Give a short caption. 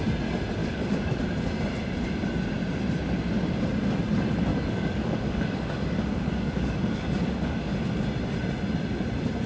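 Wagons of a long mixed freight train rolling past: a steady, loud rumble with a fast, continuous clatter of wheels on the rails.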